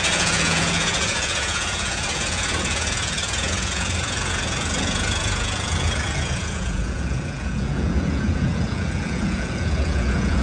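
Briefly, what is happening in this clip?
Compressed-air mine locomotive starting off suddenly and running along rails through a rock tunnel: a loud hiss of air over the rumble and clatter of the train.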